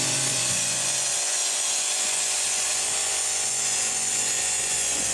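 Eskimo HC40 propane ice auger's four-stroke engine running under load as the bit cuts through lake ice. The engine holds a steady speed, then near the end dips slightly and revs back up.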